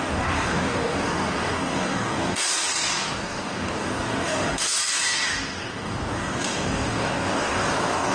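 Two sharp air pistol shots about two seconds apart, each a crack followed by a short metallic ringing, over a steady low hum of room ventilation.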